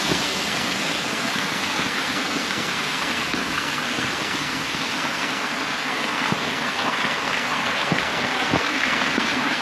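Creek water running steadily over sandstone ledges at the lip of a waterfall.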